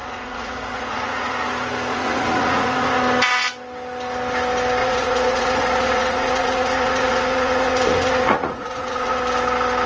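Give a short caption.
Jointer running, its motor a steady hum, with rough cutting noise in stretches as timber boards are planed across the cutterhead. The sound breaks off and starts again several times.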